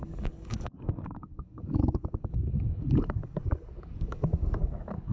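Kayak paddling on open water: splashes and quick knocks of the paddles over a low rumble of water and wind on the microphone.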